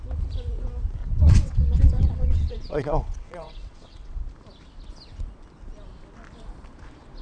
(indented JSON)
{
  "title": "Mitte, Berlin, Deutschland - Congregation",
  "date": "2013-04-21 10:30:00",
  "description": "Congregation leaves St.Michael after Sunday's mass. The difference between the two soundscapes is always fascinating for me, & there's hardly anything more drawing me in than the sound of the human voice. \"h2\".",
  "latitude": "52.51",
  "longitude": "13.42",
  "altitude": "38",
  "timezone": "Europe/Berlin"
}